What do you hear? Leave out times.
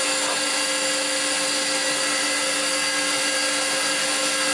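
Weinig Profimat 22N four-sided planer-moulder running, its motors and cutter spindles giving a steady whine made of several fixed tones over a hiss.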